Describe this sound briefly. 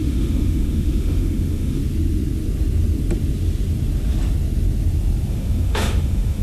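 A steady low rumble.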